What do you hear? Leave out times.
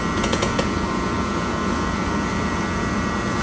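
HP DesignJet T120 large-format inkjet printer running its checking cycle after a new printhead is fitted.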